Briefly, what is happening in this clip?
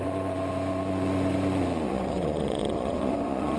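Paramotor engine and propeller running in flight.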